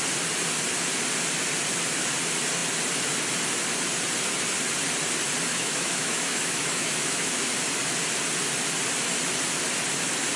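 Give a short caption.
Steady, unbroken rush of a river pouring over a low waterfall and through the rapids below it, with most of its energy in a bright hiss.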